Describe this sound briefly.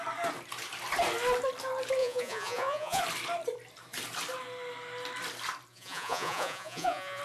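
Shallow bathwater splashing and sloshing as plush toys are shoved and swirled through it by hand. Over it, a voice makes several long, wavering wordless sounds that slide up and down in pitch.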